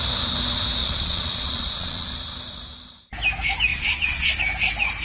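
Crickets chirring as a steady high trill that fades and ends about three seconds in. After a short gap of silence, small birds chirp with quick repeated calls.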